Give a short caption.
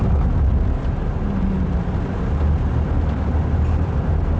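Car driving slowly on a paved road, heard from inside the cabin: a steady low rumble of engine and tyres.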